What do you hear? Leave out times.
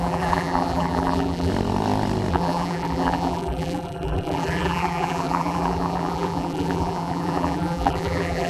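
Pit bike's single-cylinder engine heard up close from the bike, revving hard, its pitch rising and falling repeatedly with throttle and gear changes while racing.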